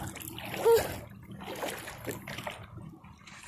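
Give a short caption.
Water sloshing and bubbling around a submerged phone microphone as it is pushed through shallow water, sounding muffled.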